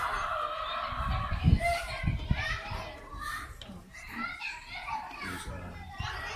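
Children's voices calling and chattering as they play. About two seconds in come two low thumps, the loudest sounds here.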